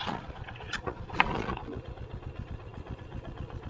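Motorcycle engine running at low revs with an even, rapid thudding, with a few sharp clicks and knocks in the first two seconds.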